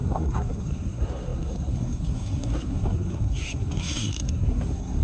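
A boat motor running under steady wind noise on the microphone, with a faint steady hum and two short hissing bursts about three and three and a half seconds in.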